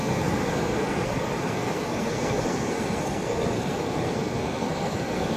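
Ocean surf: small waves breaking near shore and washing up the beach, heard as a steady, even rush.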